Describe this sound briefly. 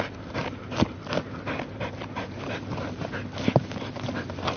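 A hunting dog panting with its head down a tegu lizard's burrow, among irregular rustling and crackling of dry twigs and brush.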